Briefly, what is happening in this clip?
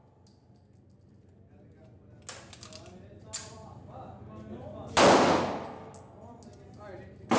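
Handgun shots in an indoor range with concrete-block walls, each sharp crack ringing off the walls. About fifteen shots come in strings.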